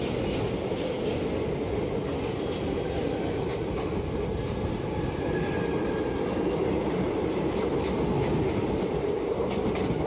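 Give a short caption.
Passenger train running at speed, its wheels clicking steadily over the rail joints over a constant rumble.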